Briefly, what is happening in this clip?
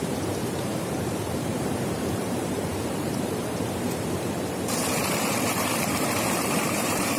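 Shallow rocky river running steadily over stones.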